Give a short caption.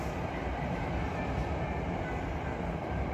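NJ Transit single-level passenger coaches rolling past a station platform: a steady, even rumble of wheels on rail.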